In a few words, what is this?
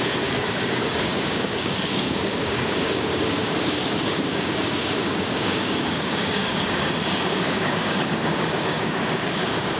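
freight train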